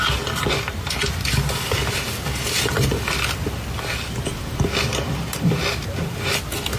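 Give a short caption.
Powdery ice dusted with matcha powder crunching, in a dense run of crackles: bites and chewing close to the microphone, and gloved hands squeezing and scooping the ice in a plastic bowl.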